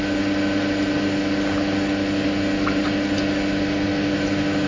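Steady low mechanical hum with a constant tone, from a wall-mounted electric fan running, with a few faint ticks.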